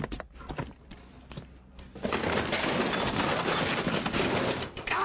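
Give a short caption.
Desk things (phone, papers, desk accessories) knocked and swept off an office desk.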